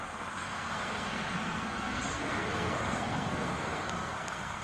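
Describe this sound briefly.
Steady high-pitched chorus of insects such as crickets.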